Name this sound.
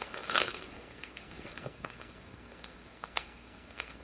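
play mat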